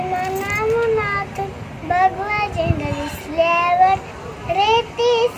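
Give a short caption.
A young girl singing alone without accompaniment, her voice wavering up and down in a tune.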